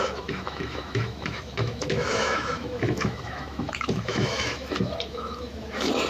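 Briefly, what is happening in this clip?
Close-up hand-eating sounds: fingers mixing and scooping rice and smoked pork on a plate with wet, sticky clicks, and mouth sounds of eating.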